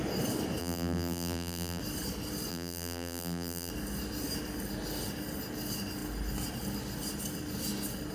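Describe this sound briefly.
A steel plane iron is rubbed back and forth by hand on an oiled Norton Crystolon silicon-carbide oil stone, making a rhythmic gritty scraping with each stroke.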